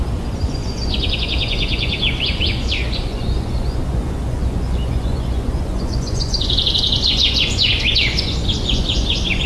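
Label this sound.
bird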